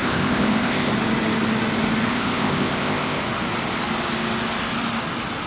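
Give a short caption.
City buses running past on the road.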